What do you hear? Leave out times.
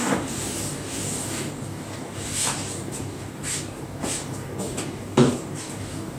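Hands rubbing massage oil over a bare leg: soft skin-on-skin strokes.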